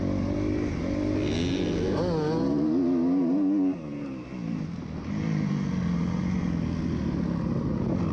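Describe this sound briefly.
2012 Kawasaki KX250F's four-stroke single-cylinder engine, heard from on board, revving up and falling back again and again as the bike is ridden hard on a motocross track.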